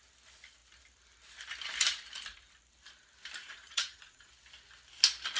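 Graco Pack 'n Play playard's top rails being pulled up and locked: three sharp clicks of the rail latches, about two seconds apart, over quieter rustling of the frame and fabric.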